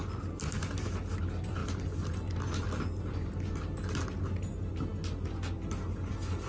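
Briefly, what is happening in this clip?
Cat grooming itself close up, its tongue licking its fur in a quick, irregular run of small clicks and rasps.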